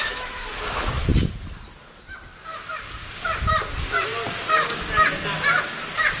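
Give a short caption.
A colony of black-legged kittiwakes calling, many short calls overlapping and repeating throughout, with a few low rumbles underneath.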